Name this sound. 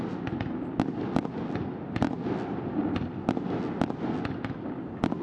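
fireworks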